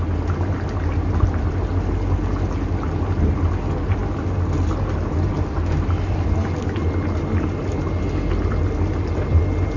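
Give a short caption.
Pork menudo's tomato sauce bubbling steadily at a simmer in a wok over a gas burner, with a constant low hum underneath.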